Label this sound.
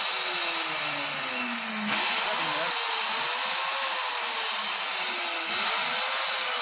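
electric motor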